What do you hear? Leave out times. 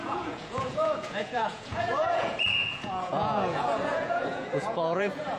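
Basketball game sound.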